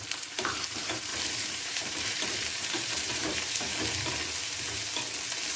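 Diced potato frying and sizzling in hot oil in a metal wok, with onion and curry leaves, stirred with a wooden spatula that scrapes and clacks against the pan from about half a second in.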